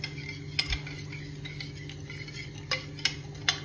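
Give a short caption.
A spoon clinking against dishware.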